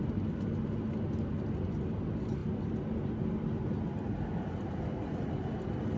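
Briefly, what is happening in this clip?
Steady drone of jet engines and rushing air heard inside an airliner cabin in flight.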